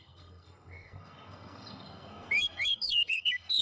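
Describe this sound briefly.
Oriental magpie-robin (kacer) singing loud, ringing phrases of sharp whistled notes that sweep steeply in pitch.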